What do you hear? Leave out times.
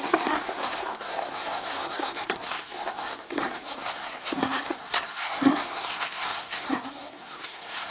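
Toilet brush scrubbing a porcelain toilet bowl through sudsy cleaning-solution water: a continuous swishing and scrubbing of bristles against the bowl.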